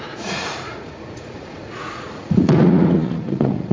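Several dumbbells being set down on the floor: a cluster of thuds and knocks starting about two and a half seconds in, the sharpest one just after.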